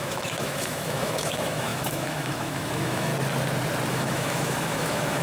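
Nissan Xterra's V6 engine running steadily at low revs as the SUV crawls over a rocky trail, its tyres crunching on loose stones and gravel. A sharp knock of rock about half a second in.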